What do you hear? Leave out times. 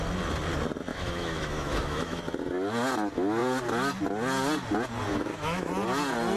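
A 2004 KTM 125 SX's two-stroke engine under racing throttle, revving up and falling back again and again as the rider shifts and works the throttle.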